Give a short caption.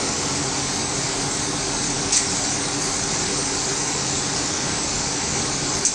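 Laser cutting machine running as it cuts acrylic sheet: a steady hum and hiss.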